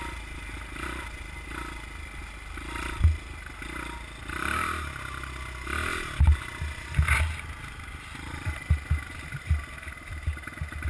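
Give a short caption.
Honda CRF100F's small air-cooled single-cylinder four-stroke engine running steadily as the dirt bike rides along. Several sharp low thumps break through.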